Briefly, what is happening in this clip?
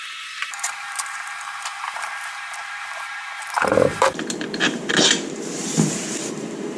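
Hand tools clicking and scraping on a motorcycle engine's aluminium crankcase as its bolts are run in and snugged by feel.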